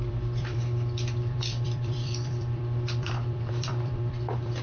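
Screwdriver and small screws clicking and scraping against the metal of a CPU heatsink-and-fan cooler, with two sharper clicks near the end, over a steady low hum.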